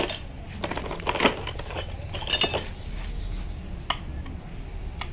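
Metal tool clinking and tapping on a motorcycle's front disc-brake caliper as it is being taken apart: a run of irregular light clinks through the first few seconds, then single taps about four seconds in and near the end.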